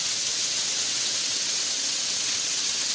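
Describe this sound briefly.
Water rushing steadily out of a stone watermill's wheel chamber, the stream's flow released after turning the mill wheel.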